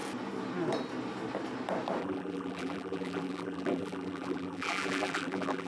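A knife scooping filling from a plastic tub and spreading it onto slices of bread, with sharp clicks and taps of the blade against the tub and a louder scrape a little after halfway. A steady mechanical hum runs underneath.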